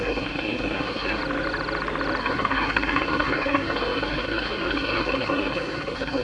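Eerie film soundtrack: short chirping trills, like frogs or insects, repeating again and again over a steady droning hum.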